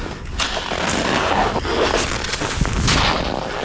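Skis scraping and carving over packed snow, with wind buffeting the camera microphone as a low rumble. A couple of sharp knocks come through, the loudest and most forceful stretch about three seconds in.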